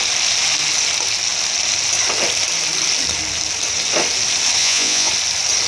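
Chopped tomatoes and ginger sizzling in hot oil in a metal kadhai, the steady hiss of frying just after the wet tomatoes went in. A metal spatula stirs, scraping against the pan a few times.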